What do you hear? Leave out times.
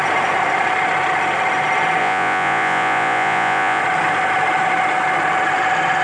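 Friction stir welding machine running steadily, a mechanical hum with a high whine over it, while its rotating tool is slowly plunged into the butted plates.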